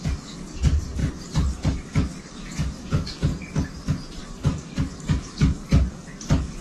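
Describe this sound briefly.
Hand-held ink marker drawing short tally strokes on a long sheet of paper.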